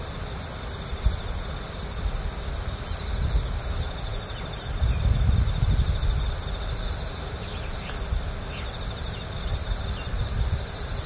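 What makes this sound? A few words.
insects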